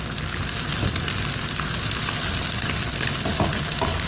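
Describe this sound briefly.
Tilapia fillets searing skin side down in hot oil in a skillet: a steady sizzle with faint crackling pops.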